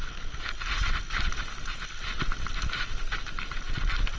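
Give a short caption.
Mountain bike rolling fast over a rocky dirt track: rapid irregular clicks and rattles from the bike over the rough ground, over a steady low wind rumble.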